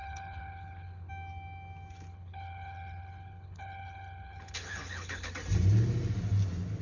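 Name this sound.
pickup truck engine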